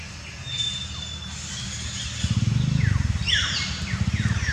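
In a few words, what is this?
bird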